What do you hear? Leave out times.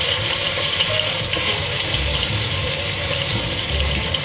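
Cumin seeds, chopped ginger and green chillies sizzling in hot oil in a pot.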